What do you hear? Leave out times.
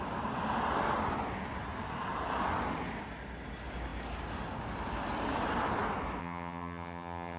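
Road traffic passing one vehicle at a time, each a swelling and fading swoosh of tyres and engine, five passes in all, over a steady low rumble from a jet airliner climbing away after take-off.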